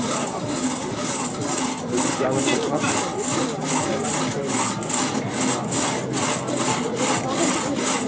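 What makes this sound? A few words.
crosscut saw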